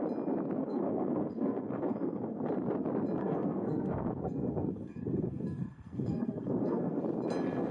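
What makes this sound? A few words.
train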